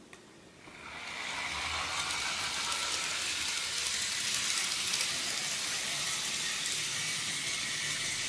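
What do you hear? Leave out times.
N gauge model trains running on the layout's track: a steady whirring hiss of small motors and wheels.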